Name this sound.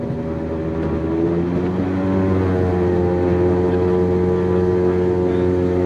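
aircraft engine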